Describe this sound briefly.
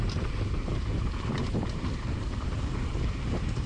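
Mountain bike ridden fast over rough trail, heard as heavy wind buffeting on the microphone with frequent short knocks and rattles from the bike.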